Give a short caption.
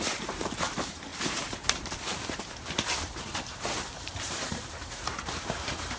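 Footsteps crunching through snow, irregular steps throughout, over a low steady hum.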